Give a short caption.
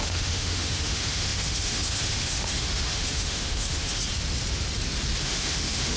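Steady rustling outdoor hiss over a low rumble.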